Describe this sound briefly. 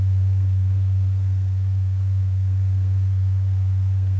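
Steady low pure tone, the note exciting a powder-strewn paper diaphragm in a cymatics experiment, with faint overtones.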